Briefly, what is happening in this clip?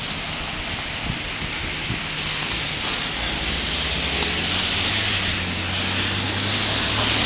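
Traffic on a wet, slushy street.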